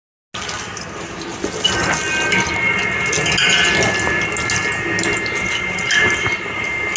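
Soaked urad dal being washed by hand in water in a steel bowl: faint sloshing and rubbing of wet lentils, with a few light clinks against the bowl that leave a short metallic ring.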